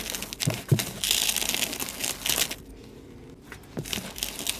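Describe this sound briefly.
Hands crushing and squeezing a crumbled reform of gym chalk, cornstarch and calcium carbonate: a continuous crunching and crumbling with many small crackles.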